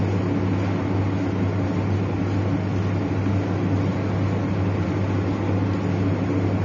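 A steady low hum with a faint even hiss behind it, unchanging throughout.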